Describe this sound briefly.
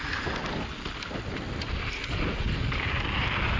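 Wind rushing over an action camera's microphone on a fast mountain-bike descent, with the knobby tyres rolling over a packed dirt trail.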